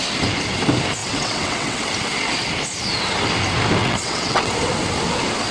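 Automated case-packing line running, with its case erector, roller conveyors and case sealer: a steady machine noise broken by clacks, and a short falling hiss about every three seconds as the machine cycles.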